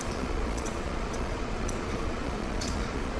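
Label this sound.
computer mouse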